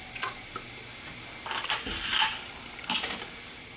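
A few light plastic clicks and taps, about four spread over a few seconds, as a plastic bottle of conductivity solution is capped and set down on a table.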